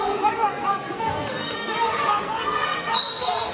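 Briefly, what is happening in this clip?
Spectators and coaches shouting in an echoing gym during a wrestling bout.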